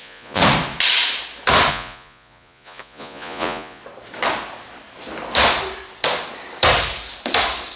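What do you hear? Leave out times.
About twenty sharp swishing strikes from a tonfa being swung in fast combinations, coming in quick pairs and triples with short pauses between.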